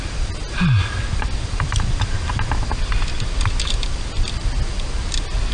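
Scattered light clicks and taps of climbing hardware (carabiners, quickdraws, anchor chain) being handled at a bolted sport anchor, over a steady low rumble. A brief low falling sound about half a second in is the loudest moment.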